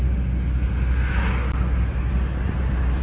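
Inside a moving car's cabin: steady engine and road noise with a strong deep rumble.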